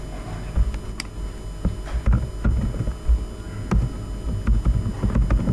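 Typing on a computer keyboard: irregular keystrokes starting about half a second in, several of them heavy clacks with a low thud.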